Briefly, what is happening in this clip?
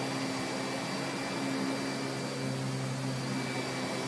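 Tacony-built Simplicity 7850 upright vacuum running on carpet as it is pushed, a steady motor hum with a thin, constant high whine.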